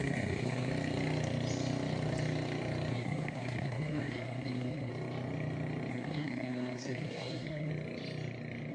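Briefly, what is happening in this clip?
A motor engine running steadily.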